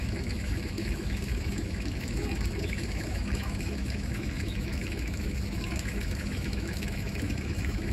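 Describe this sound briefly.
Steady trickle and splash of water pouring from a pipe into a plastic tub.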